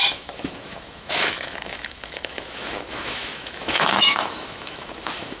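Broken glass crunching and clinking underfoot on a debris-strewn floor: three loud crunches, the loudest about four seconds in, then a sharp click near the end.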